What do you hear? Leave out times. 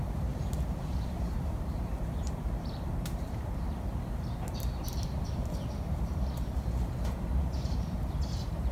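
Hand trowel digging and scraping in potting soil in a clay flowerpot: scattered small scrapes and clicks over a steady low rumble.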